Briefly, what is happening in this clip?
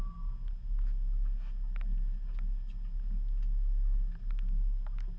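Steady low rumble aboard a small outboard-powered fishing boat, with scattered sharp clicks and knocks from gear being handled as a lingcod is brought into the landing net.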